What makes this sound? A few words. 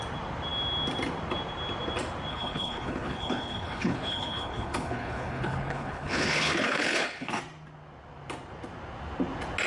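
impact driver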